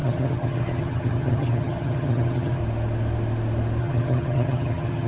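A vehicle's engine idling steadily with an even low hum, held at idle with the accelerator untouched.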